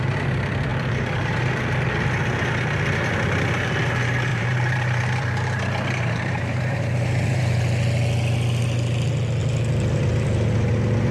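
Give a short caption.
Sherman tanks driving past one after another, their nine-cylinder radial engines running steadily and loudly.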